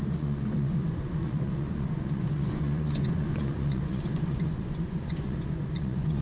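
Van's engine and tyre noise heard inside the cabin while driving along a road: a steady low rumble.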